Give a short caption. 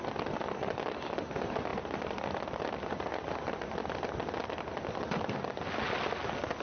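Aerial fireworks display with many shells bursting at once, making a dense, unbroken barrage of bangs and crackling.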